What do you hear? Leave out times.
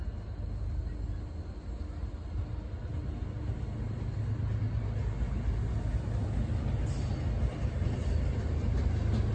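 MBTA commuter train passing.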